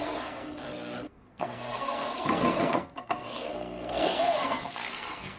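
Power drill with a long driver bit driving Kreg pocket-hole screws into a clamped pine drawer joint, in three runs, the motor's pitch dipping and rising near the end as a screw draws tight.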